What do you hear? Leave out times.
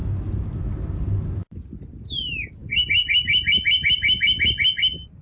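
Bird-like chirping: a single falling whistle.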